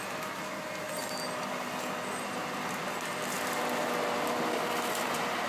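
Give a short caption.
Feller buncher's engine running steadily while its cutting head saws through snow-covered spruce trees.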